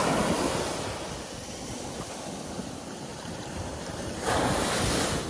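Small ocean waves breaking and foaming surf washing up the beach at the water's edge. The surf hisses louder twice, once at the start and again about four and a half seconds in.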